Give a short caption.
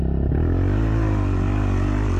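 Racing ATV's engine heard from onboard, running hard with the revs rising and falling continuously as the quad is ridden through the corners and ruts of a dirt trail. A few short knocks come through over the bumps.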